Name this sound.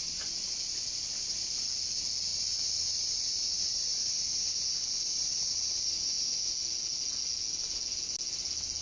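insects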